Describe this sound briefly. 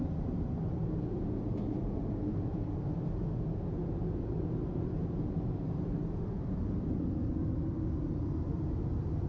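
Steady low rumble of an Airbus A330-200 in cruise, engine and airflow noise heard from inside the cabin, with a few faint clicks.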